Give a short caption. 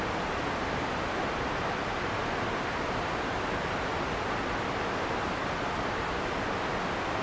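Soft white noise like TV static: a steady, even hiss that never changes, with the sharp top end rolled off so it sounds dull rather than bright.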